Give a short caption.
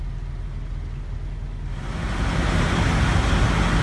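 Steady low hum of an idling diesel engine.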